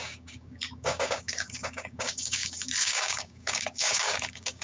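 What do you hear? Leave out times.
Magic: The Gathering trading cards being handled and laid down on a playmat.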